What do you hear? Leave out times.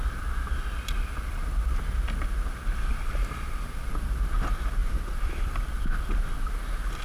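Wind rumbling on the microphone and small waves lapping against a plastic kayak hull.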